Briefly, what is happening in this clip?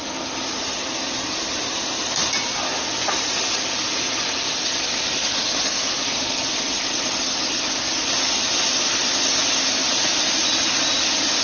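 Filet mignon steaks sizzling steadily in butter in a hot cast iron skillet as they are seared.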